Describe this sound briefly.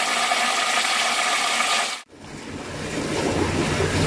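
Indoor swimming-pool hall ambience: water sounds over the hall's steady low hum.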